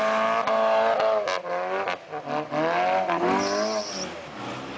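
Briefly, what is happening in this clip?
Nissan SR20VE two-litre four-cylinder engine in an off-road buggy revving hard under load on a steep hill climb.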